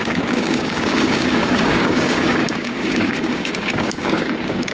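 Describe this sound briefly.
Mountain bike riding along a dirt singletrack: a steady rush of tyre noise over packed dirt and leaf litter, with a dense run of small clicks and rattles from the bike jolting over bumps.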